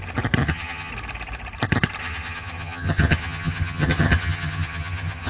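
Enjomor miniature single-cylinder hit-and-miss petrol engine running just after starting: a fast, even ticking with a heavier stroke every second or so, its governor set with a weaker spring.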